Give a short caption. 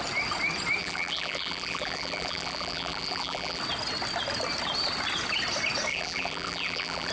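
River water flowing over rocks, with a steady high-pitched trill and scattered short chirping calls of wildlife.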